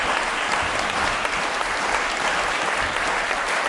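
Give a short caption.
Audience applause.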